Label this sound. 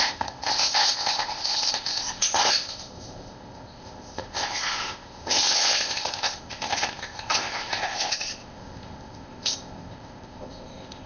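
paper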